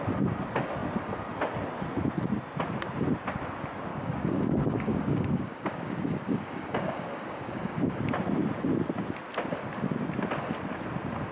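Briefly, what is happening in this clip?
Wind buffeting the camera's microphone: an uneven rumbling noise that swells in gusts, with scattered small clicks.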